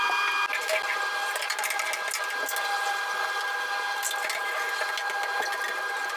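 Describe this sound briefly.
Steady mechanical whir with several high, even tones, under scattered light clicks and knocks from cleaning in a small tiled room.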